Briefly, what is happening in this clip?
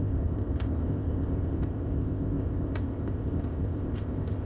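Ballpoint pen scratching as a small paper tag is written on, with scattered light clicks and taps of small craft items on a stone countertop.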